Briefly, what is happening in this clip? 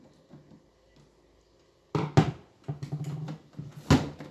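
Hands and a screwdriver working on a stereo unit's plastic casing: irregular clicks, taps and knocks as screws are taken out and the case is shifted and pulled off its metal chassis.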